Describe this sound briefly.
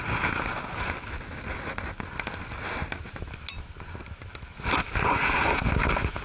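Footsteps scuffing and crunching over rocky, gravelly ground, with the rustle and knocks of clothing and gear against a body-worn camera.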